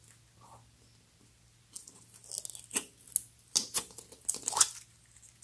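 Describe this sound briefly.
Clear glitter slime squeezed and stretched by hand, giving scattered short sticky crackles, pops and clicks.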